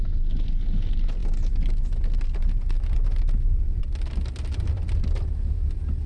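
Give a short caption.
Heavy rain drumming on a moving car's roof and windscreen, heard from inside the cabin, as a dense patter over the car's steady low road rumble.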